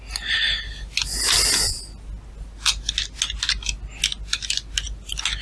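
Typing on a computer keyboard: a quick run of about a dozen soft key clicks in the second half, with a few faint hissing noises between them.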